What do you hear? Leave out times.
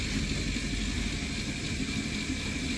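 Baxi Roca gas boiler running with its burner lit, a steady low rumble with a faint whine over it, as it heats its hot-water store toward its 60 °C cut-off.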